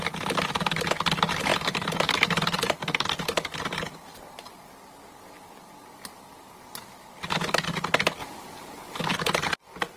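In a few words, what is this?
printer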